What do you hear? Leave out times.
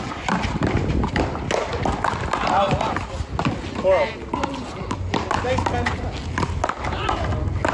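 Paddleball rally: repeated sharp smacks of paddles hitting the rubber ball and the ball striking the concrete wall, coming at irregular intervals, sometimes two in quick succession, with voices in the background.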